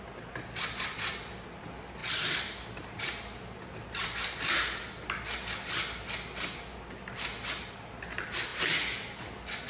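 Cordless impact driver run in a string of short bursts as it drives the air-chamber bolts down on a plastic diaphragm pump. Two of the bursts, about halfway and near the end, are louder than the rest.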